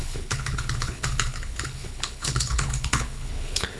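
A run of faint, quick keystrokes on a computer keyboard as a short name is deleted and typed into a text field.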